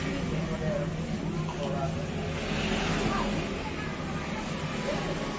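A steady, low engine hum of motor vehicles on the road, with indistinct voices in the background.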